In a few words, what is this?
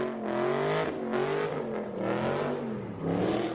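car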